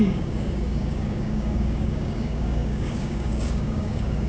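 Steady low background hum throughout, with a short falling voice-like sound at the very start and a few faint ticks a little after the middle.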